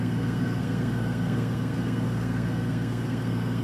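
A steady low hum that does not change, with no other sound in it.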